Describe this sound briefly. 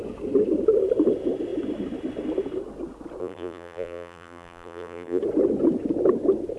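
Scuba diver breathing underwater through a regulator.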